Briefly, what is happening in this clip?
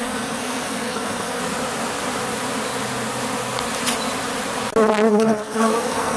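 Honeybees buzzing steadily around the entrance hole of their nest, a continuous hum of many wings. A few brief louder swells come as single bees fly close past.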